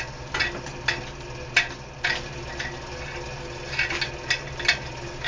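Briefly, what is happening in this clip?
Light, irregular clicks and taps as metal wing nuts and bolts are unscrewed and handled on a wooden bucksaw frame.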